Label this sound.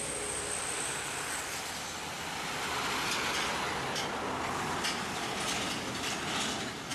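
traffic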